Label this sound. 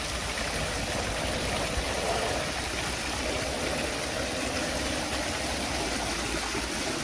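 waterfall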